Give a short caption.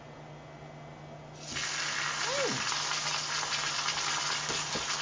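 Thick bacon slices sizzling in a hot black iron skillet.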